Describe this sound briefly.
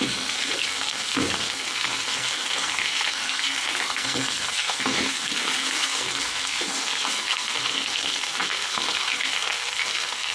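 Chicken drumsticks frying in hot oil in a pan.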